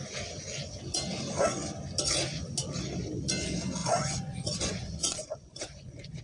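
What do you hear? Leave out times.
Metal spatula stirring and scraping a thick tomato-and-spice masala in a large metal kadai, with irregular clinks and knocks of the spatula against the pan. The gravy is being cooked down after the tomato puree goes in.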